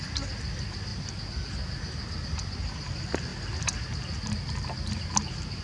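A baby monkey sucking milk from a feeding bottle, heard as a few faint scattered clicks, over a steady high-pitched insect drone.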